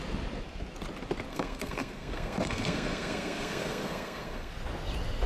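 Clear plastic clamshell bait box being handled and shut: a quick run of sharp plastic clicks and crackles, the loudest about two and a half seconds in, over a steady hiss of wind and surf.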